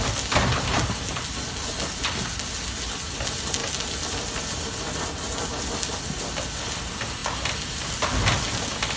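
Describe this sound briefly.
Homemade white flare of potassium nitrate, sulfur and flake aluminium burning with a steady sizzling hiss, now and then spurting louder for a moment.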